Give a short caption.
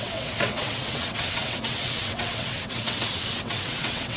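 Shop towel rubbing over the painted metal sides and top of a mini refrigerator, a faint steady scuffing hiss, wiping off excess hemp oil that still feels sticky.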